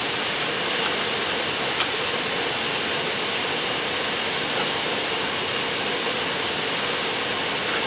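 Steady, even room noise: a hiss with a faint hum underneath, and one faint tick about one and a half seconds in.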